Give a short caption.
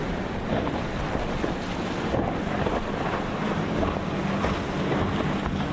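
Powerboat engine drone over wind buffeting the microphone and rushing water.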